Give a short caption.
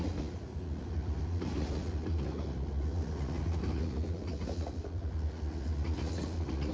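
Freight train of autorack cars rolling past close by: a steady rumble with wheels clicking over the rail joints.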